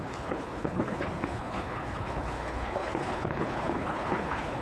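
Aerial fireworks shells bursting in a string of irregular bangs and cracks, the loudest about three and a half seconds in, over a steady background noise.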